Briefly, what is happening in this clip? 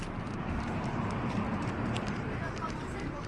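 Steady cabin noise inside a parked coach bus, an even running hum, with faint voices and a few small clicks.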